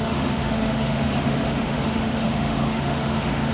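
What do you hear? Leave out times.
Riding lawn mower engine running at a steady pitch while the mower is driven along.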